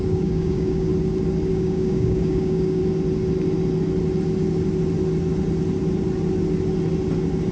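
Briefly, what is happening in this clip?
Steady cabin drone of a Boeing 767-300ER taxiing on idling turbofan engines, a constant low hum with a steady rumble underneath.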